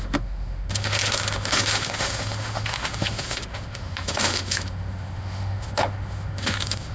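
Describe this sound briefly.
Drink cans and bottles clinking and knocking against each other and a wire basket as they are moved about in a 12-volt portable fridge.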